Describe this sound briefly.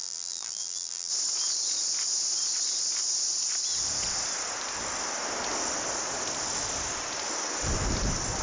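A steady, high shrill insect chorus, typical of cicadas in summer bush.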